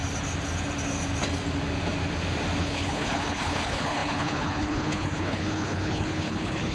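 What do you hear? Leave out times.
KiHa 58 diesel railcars' engines running.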